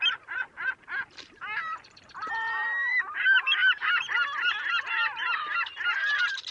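A series of short animal calls, a few per second, swelling into a dense chorus of many overlapping calls about three seconds in.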